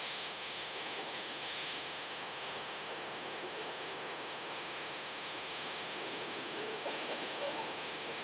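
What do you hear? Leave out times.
A steady, high-pitched chorus of forest insects that runs without a break.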